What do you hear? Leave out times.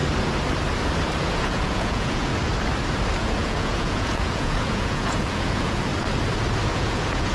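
Steady rush of falling and flowing water from Whangarei Falls and its river: an even hiss that holds level without a break.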